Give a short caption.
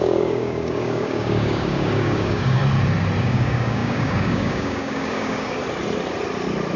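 Jet airliner passing low overhead on final approach.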